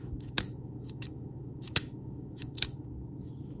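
Benchmade Mini Presidio II folding knife being worked in the hand: a series of about six sharp metallic clicks, the loudest about two seconds in.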